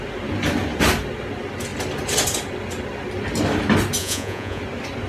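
Kitchen cupboard and utensil handling: a few separate knocks and clatters as a cupboard or drawer is opened and shut and a utensil is taken out. The loudest knock comes about a second in.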